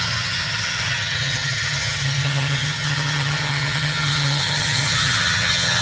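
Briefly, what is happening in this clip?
Limited pro stock pulling tractor's turbocharged diesel engine running flat out under load while it drags the weight-transfer sled.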